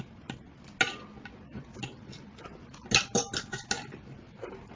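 Knife and fork clicking and scraping against a ceramic plate while cutting food: a few scattered clinks, then a quick run of them about three seconds in.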